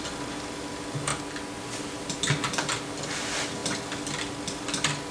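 Computer keyboard being typed on in short, irregular runs of key clicks, over a faint steady electrical hum.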